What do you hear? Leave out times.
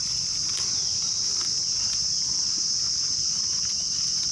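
Steady high-pitched drone of an insect chorus in the trees, unbroken throughout, over a low rumble.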